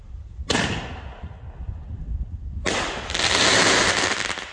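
Rambo Kid firework: a sharp bang about two-thirds of a second in, then about two seconds later a dense, intense crackle of crackling stars that lasts nearly two seconds and is the loudest part.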